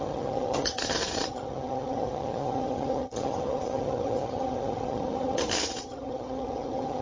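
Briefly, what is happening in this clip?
MIG welder laying short tack welds on thin-gauge sheet steel.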